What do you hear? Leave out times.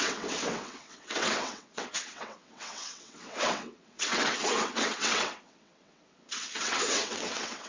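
Karate practitioner working through a kata series in a small room: a string of short, forceful breaths and uniform rustles, one with each technique, separated by brief pauses.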